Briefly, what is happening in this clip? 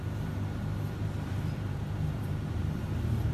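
Steady low mechanical hum, like a fan or other running appliance in a small room, with a few faint clicks and taps scattered through it.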